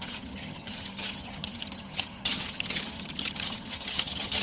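Purple plastic poly mailer bag crinkling as hands grip it and pull it open, in irregular bursts that get louder near the end.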